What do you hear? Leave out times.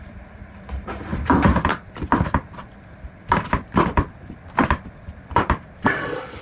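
Kitchen knife cutting button mushrooms on a wooden cutting board.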